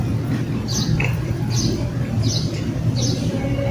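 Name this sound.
bird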